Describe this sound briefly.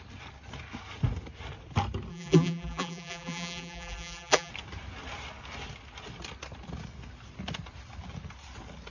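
Grain feed poured from a bucket into a metal feed trough.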